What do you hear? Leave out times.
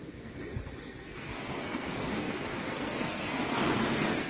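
Small sea waves breaking and washing up onto a sandy beach.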